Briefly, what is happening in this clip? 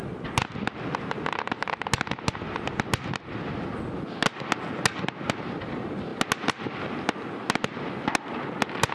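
Fireworks display going off in a dense, unbroken barrage.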